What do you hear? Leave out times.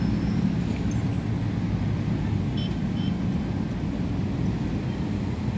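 Road traffic with trucks and cars passing: a steady mix of engine rumble and tyre noise.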